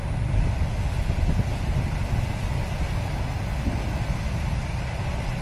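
Storm wind buffeting the microphone: a steady, wavering low rumble with a hiss of wind above it.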